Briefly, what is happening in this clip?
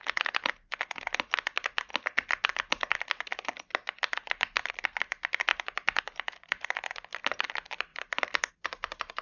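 Fast typing on a Yunzii AL66 65% aluminium mechanical keyboard with factory-lubed Yunzii Milk linear switches and a gasket-mounted polycarbonate plate: a dense run of keystrokes with a few brief pauses.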